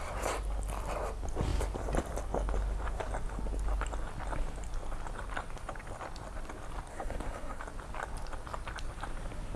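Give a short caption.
Close-miked chewing and mouth sounds: many short wet clicks and smacks as she eats rice and fish curry with her fingers, with her hand working the rice on the plate between mouthfuls.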